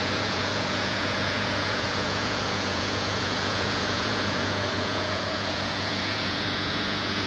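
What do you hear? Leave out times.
Boiler-room machinery running: a loud, even roar over a steady low hum, with motor-driven water pumps on the boiler's piping.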